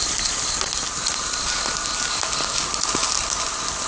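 Small open wood fire crackling, with irregular sharp pops and snaps.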